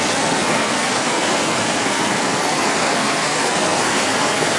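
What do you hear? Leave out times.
Mountain stream rushing over rocks in a small cascade: a steady, unbroken rush of water.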